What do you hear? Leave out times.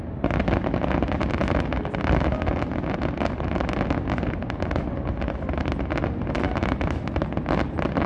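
A fireworks display in a continuous barrage: aerial shells burst in rapid, overlapping bangs and crackles with no pause.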